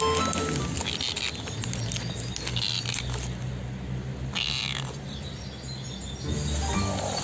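Cat purring steadily, with a brief rustle about five seconds in.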